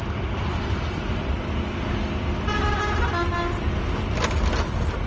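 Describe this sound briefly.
Heard from inside the cab of a moving intercity bus: the engine's steady low drone with road noise, and about six short horn blasts. Some blasts hold one note and others step between several pitches.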